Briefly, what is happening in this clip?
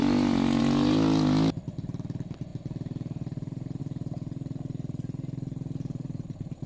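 Small motorcycle engines revving and labouring up a steep rough dirt road, the pitch wavering as the throttle rises and falls.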